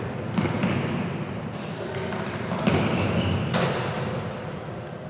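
Futsal ball being struck during play, three sharp thuds about a second, two and a half and three and a half seconds in, each ringing on in the big hall's echo over a steady background noise.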